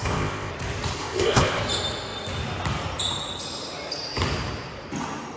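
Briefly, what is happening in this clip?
Basketballs bouncing on a hardwood gym floor during shooting practice: irregular thuds that echo in a large hall, mixed with players' voices.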